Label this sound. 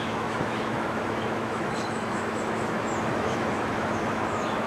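bird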